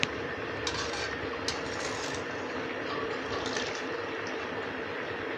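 Wire skimmer scooping boiled rice out of its pot of water and onto the korma in a metal karahi, giving a few light clinks and scrapes against the pans over a steady faint hiss.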